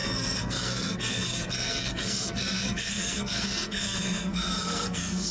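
A woman breathing hard and fast in distress, quick ragged breaths about two a second, over a low steady hum.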